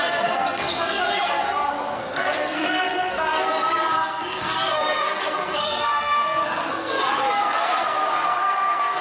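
Live basketball game sound in a large gym: a basketball bouncing on the court amid players' and coaches' voices calling out, with the hall's echo.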